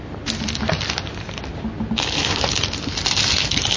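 Small clear plastic bags of diamond-painting drills crinkling as they are handled. There is a short spell about half a second in, then a longer, busier one from about two seconds in.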